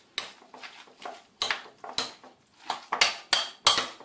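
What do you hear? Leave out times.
Spoon clinking and scraping against a glass bowl while a chopped seafood salad with salsa rosa is stirred: irregular clicks and scrapes.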